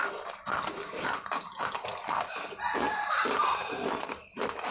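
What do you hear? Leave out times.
Wet chewing and lip-smacking close to a clip-on microphone, as quick, irregular clicks and smacks throughout.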